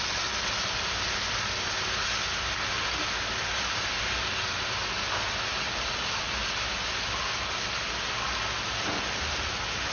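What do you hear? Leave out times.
Chicken breast pieces, onion and bell pepper frying in a stainless steel wok with a steady sizzle.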